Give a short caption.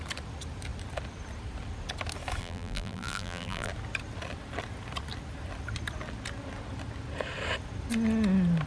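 Boiled crab shells being cracked and picked apart by hand and chewed, giving scattered sharp clicks, snaps and crunches.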